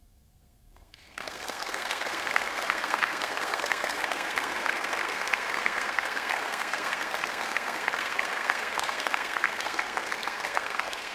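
Audience applauding. The applause breaks out suddenly about a second in, holds steady, and dies away near the end.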